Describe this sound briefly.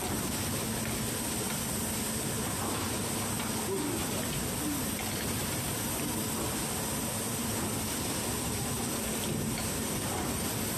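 Automatic screen printing and hot stamping machinery running: a steady mechanical hum and hiss with a high whine, broken by a few light clicks.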